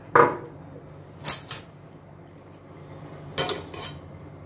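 A few sharp metal clinks and scrapes as a stainless steel plate used as a lid is gripped with tongs and lifted off a steel rice pot, the rice done steaming.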